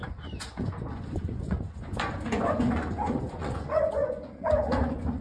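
Working sheepdog barking at sheep packed in the yards: a run of short barks that starts about one and a half seconds in and comes roughly once a second.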